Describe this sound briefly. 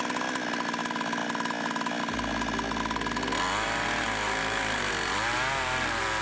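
52cc two-stroke HAIGE HG-F5200 chainsaw in a chainsaw mill.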